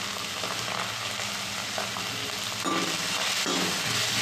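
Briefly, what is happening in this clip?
Sliced onions and capsicum sizzling in oil in a steel kadai.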